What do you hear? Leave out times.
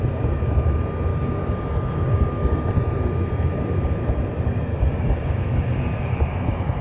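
Gauge 0 model freight train rolling along the track, heard from aboard a wagon: a steady, close rumble of wheels on rails.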